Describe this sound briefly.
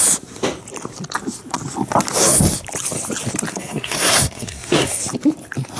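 A French bulldog at close range, nosing and snuffling about a mat, with irregular short crunches and clicks as it bites and chews Chinese cabbage.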